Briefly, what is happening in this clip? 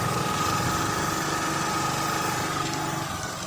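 Motorcycle engine running while riding, with a steady low pulsing.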